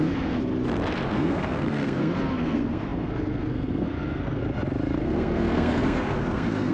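Honda CRF450R motocross bike's single-cylinder four-stroke engine heard onboard at race pace, repeatedly revving up and dropping back as the rider accelerates, shifts and rolls off through the turns and jumps.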